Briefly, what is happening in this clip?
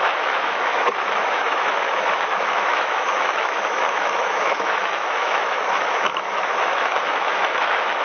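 Steady rushing of wind and tyre noise picked up by a camera riding on a moving bicycle, with a few faint clicks.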